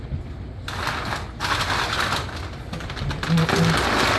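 Butcher paper and a thin aluminium foil pan rustling and crinkling as a paper-wrapped brisket is set into the pan and pressed down, a run of uneven scrapes and crackles.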